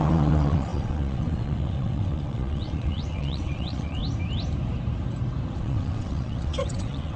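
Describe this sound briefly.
Outdoor background with a car driving past on the street.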